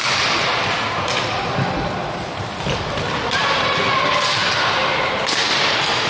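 Inline hockey play on a wooden gym floor: skate wheels rolling with several sharp clacks of sticks and ball, the loudest about five and a half seconds in, echoing in a large hall.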